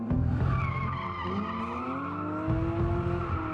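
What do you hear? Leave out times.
BMW M3 drifting in tight donuts.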